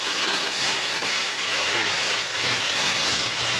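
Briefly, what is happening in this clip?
Fiberglass ductboard being sawn through with a knife, giving noisy scraping cuts in long stretches with short bursts and sharp knocks in between. This is a hole being cut into a ductboard plenum.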